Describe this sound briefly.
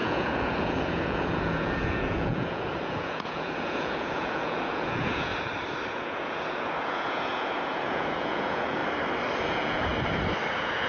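Airbus A330-900neo's Rolls-Royce Trent 7000 jet engines on landing.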